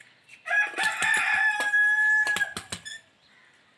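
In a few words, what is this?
rooster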